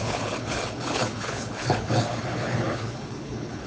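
Kitchen knife sawing back and forth through the baked crust of a ham-filled bread loaf, a faint rasping scrape with each stroke, several strokes a second, easing off after about two seconds.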